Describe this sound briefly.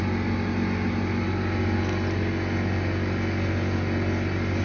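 Portable air compressor running with a steady, even motor hum while a tyre is being filled and its pressure checked.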